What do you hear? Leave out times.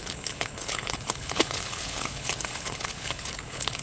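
Irregular crackling and rustling of dry leaf litter and twigs as macaques move about on a forest path.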